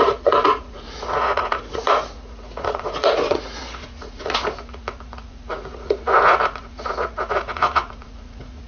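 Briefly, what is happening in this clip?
Hand screwdriver driving a wood screw into old pallet-wood boards: irregular clicks and short scrapes of the driver tip and screw working into the wood, with brief creaks now and then.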